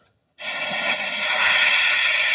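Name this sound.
vacuum refill tool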